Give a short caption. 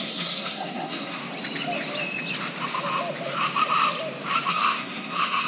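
Wild birds calling in a park.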